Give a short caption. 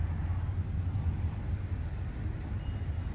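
Steady low rumble of a train's diesel locomotive running, with no horn or bell.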